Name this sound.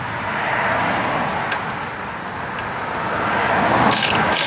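power tool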